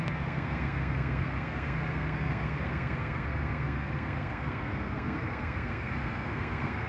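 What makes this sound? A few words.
traffic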